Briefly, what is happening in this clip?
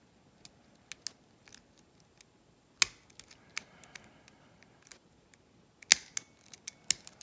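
Lock pick and tension wrench working the pins of a challenge lock.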